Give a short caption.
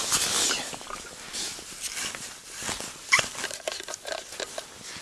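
Gloved hands handling a stainless steel vacuum flask, with scattered clicks of its screw cap and stopper and rustling of clothing and a plastic bag.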